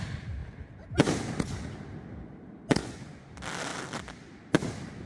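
Aerial fireworks cake firing: about five sharp bangs of shots launching and shells bursting, spread over some five seconds, with a hissing crackle between them.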